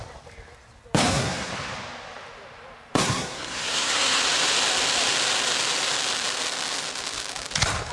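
Consumer aerial firework shells going off: a sharp bang at the start, another about a second in, and a third about three seconds in followed by a steady hiss lasting some four seconds, then a last bang near the end.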